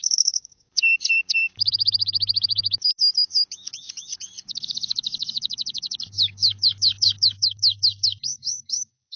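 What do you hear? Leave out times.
Songbirds singing one after another in a combined masteran mix.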